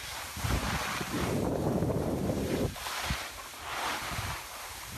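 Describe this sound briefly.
Wind buffeting the microphone of a camera carried by a skier, with the hiss of skis scraping through wet spring snow.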